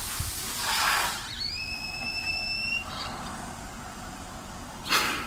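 Motorised telescopic camera crane arm retracting: a soft hiss, then a steady high-pitched whine lasting about a second and a half, with a short loud burst of noise near the end.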